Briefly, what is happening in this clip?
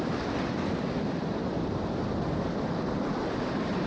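Surf breaking and washing up a sandy beach.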